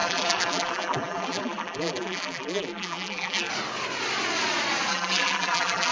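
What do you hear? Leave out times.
Model gas turbine of an RC Lockheed T-33 jet in flight.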